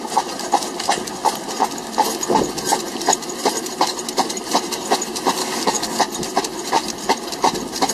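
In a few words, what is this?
horse hooves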